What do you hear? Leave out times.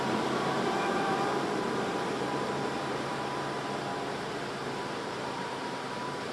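Muddy floodwater rushing steadily.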